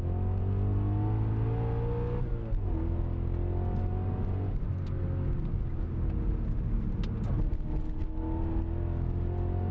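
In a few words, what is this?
car engine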